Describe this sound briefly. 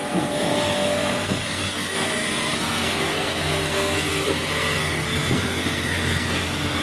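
Metal-polishing machines running in a copper-ware finishing workshop: a steady, even machine drone with a wide hiss over it.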